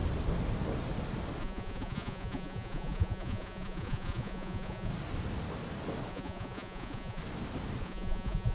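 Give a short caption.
Steady heavy rain with rolling thunder rumbling low.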